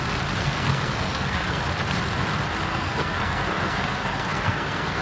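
Heavy rain falling on a car's roof and windshield, heard from inside the moving car, over a steady low rumble of engine and road noise.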